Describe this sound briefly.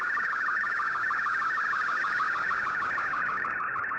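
Shortwave MFSK picture transmission from the Shortwave Radiogram broadcast, heard through an Icom IC-R8600 receiver in AM mode: a rapidly warbling data tone over steady shortwave hiss, swelling slightly in strength a few times as an image is sent.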